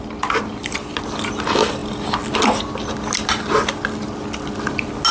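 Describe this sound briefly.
Close-up eating sounds: chewing and biting of rice and fried fish eaten by hand, as irregular wet smacks and small clicks, with light taps of fingers and utensils on plates.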